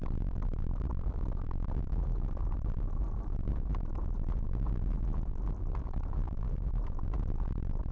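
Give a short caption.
Vehicle driving slowly on a snowy dirt track, heard from a dashcam inside the cab: a loud, steady low rumble of engine and tyres.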